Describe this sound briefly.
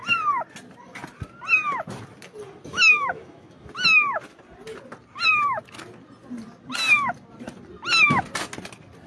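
A young kitten meowing over and over.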